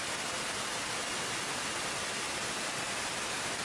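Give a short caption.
Steady hiss of a light aircraft's intercom or headset audio feed, with no engine roar. A faint high thin whine in the hiss holds steady.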